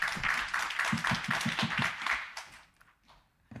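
Audience applauding in a hall, a dense patter of many hands clapping that fades out about three seconds in.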